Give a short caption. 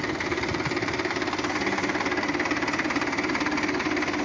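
Mahindra 575 DI tractor's four-cylinder diesel engine running steadily.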